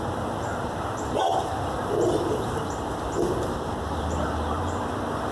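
Dog barking a few times, short single barks with the loudest about one and a half seconds in.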